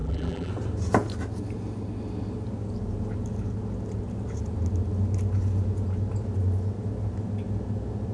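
Thin lure wire being handled and straightened by hand: faint scratches and ticks, with one sharp click about half a second in, over a steady low hum.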